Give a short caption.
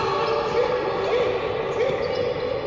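Basketball being dribbled on a hardwood court, with players' and coaches' voices in a large, near-empty arena.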